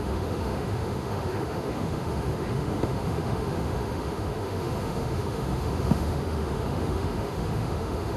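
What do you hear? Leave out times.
Steady rush of the Eisbach's standing river wave, white water churning over the step in the channel, with a few faint short knocks.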